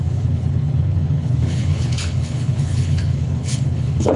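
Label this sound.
pistol handling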